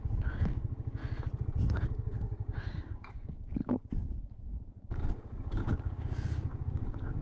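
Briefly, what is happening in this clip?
Suzuki Van Van 125's small single-cylinder four-stroke engine running steadily at low speed on a rough dirt track. A few brief sharp sounds sit over it.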